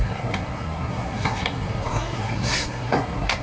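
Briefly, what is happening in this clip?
Scattered light clicks and rubbing as the parts of a sliding angle grinder stand are handled, over a low steady hum.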